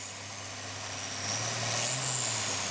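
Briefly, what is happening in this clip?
Super farm pulling tractor's diesel engine running at full power as it drags the weight sled, its pitch rising and falling through the run.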